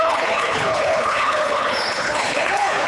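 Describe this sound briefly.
A basketball being dribbled and bouncing on a hardwood gym floor during play, with players' and spectators' voices, all echoing in a large gym.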